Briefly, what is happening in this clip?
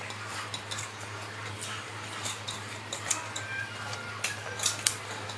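Eating sounds: chewing and mouth noises as noodles and momos are eaten by hand.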